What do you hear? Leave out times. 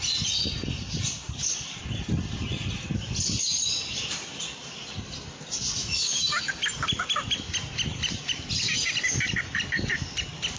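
White-plumaged black francolin in a cage calling.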